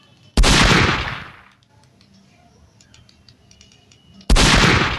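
Two loud gunshot-like bangs about four seconds apart, each starting sharply and dying away over about a second, with a few faint clicks between them.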